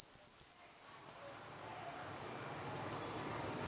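Caged songbird calling: a quick run of loud, very high piercing notes, each with a sharp downward flick, that stops within the first second. One more short high note comes near the end.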